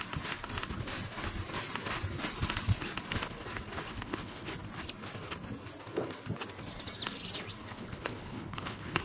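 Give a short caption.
Footsteps through tall grass and undergrowth: a steady, dense swishing and rustling of vegetation against legs and clothing while walking.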